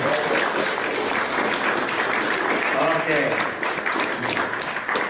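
Lecture-hall audience applauding. The applause breaks out suddenly and keeps going, with a few voices mixed in.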